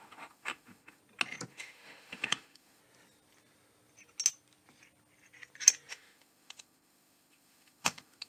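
Irregular light metallic clicks and clinks of the steel parts of a Spartan lunchbox locker being slid into a differential carrier and meshed together, with the sharpest clack about five and a half seconds in.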